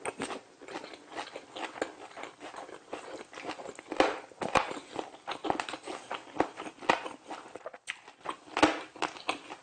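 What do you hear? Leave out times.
Close-miked eating: wet chewing with crisp crunches from a lettuce-wrapped bite.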